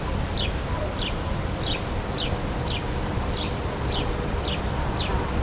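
A small bird calling: a short, high, falling chirp repeated steadily about three times every two seconds, over a low rumble.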